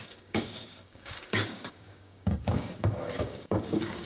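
Plastic supplement bottles being set down on a kitchen countertop: a series of about five sharp knocks spread over a few seconds.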